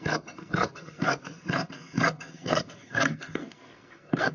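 Large tailor's shears cutting through fabric, one sharp snip after another, about two a second.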